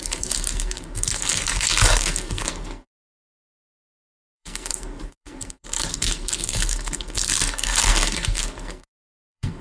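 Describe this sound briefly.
Topps Chrome F1 Lite trading-card pack wrappers being torn open and crinkled, and cards handled, in bursts with sudden dead-silent gaps between.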